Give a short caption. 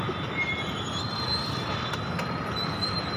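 Dense motorcycle traffic crawling along: many small engines running together in a steady din, with a steady whine and short, high-pitched squeals and beeps scattered through it.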